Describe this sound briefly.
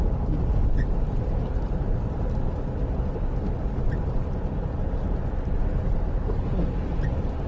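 Steady in-cabin road noise of a car driving at speed on a wet dual carriageway: a low, even rumble of tyres and engine, with a few faint ticks.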